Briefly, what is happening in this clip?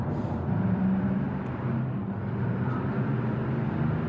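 Bus terminal ambience: bus engines running and revving up as buses pull in and away.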